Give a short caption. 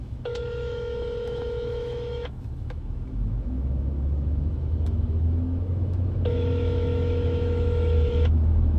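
Phone ringback tone on speakerphone.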